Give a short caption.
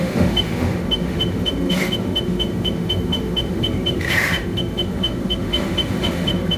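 Haas VF-4SS vertical machining centre running a program under coolant: a steady machine hum with two brief whooshes.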